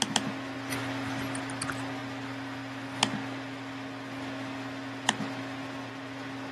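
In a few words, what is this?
computer keyboard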